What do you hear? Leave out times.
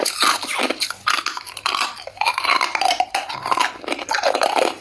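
Hard ice being bitten and chewed close to a clip-on microphone: dense, irregular crunching and cracking.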